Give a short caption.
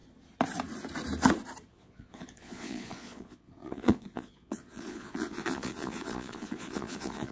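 A delivery package being opened by hand: irregular rubbing and scraping of the packaging, with a few sharp snaps.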